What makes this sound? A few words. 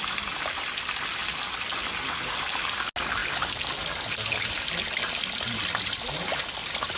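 stream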